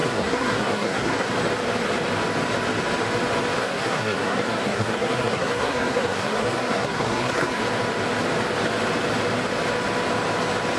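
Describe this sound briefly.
Steady airfield flight-line machinery noise: a constant whine of a few high tones over a broad rumble.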